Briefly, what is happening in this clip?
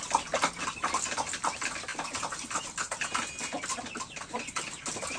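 Chickens clucking softly in a coop, over a steady dense patter of small clicks and scratches.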